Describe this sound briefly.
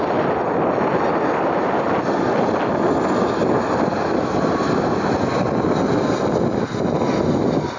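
Airbus A330 twin-jet airliner on final approach and passing to land.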